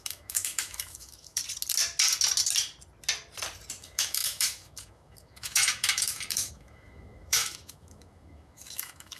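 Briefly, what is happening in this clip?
Sharp plastic clicks and crackles from the joints of a 3D-printed articulated bunny as its limbs are worked and flexed by hand, coming in irregular clusters with short pauses between them.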